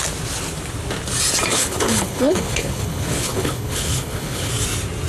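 Metal clinks and scrapes of a long-handled hot sandwich press being handled and swung open on a wood stove's steel top, with a short rasping scrape about one and a half seconds in.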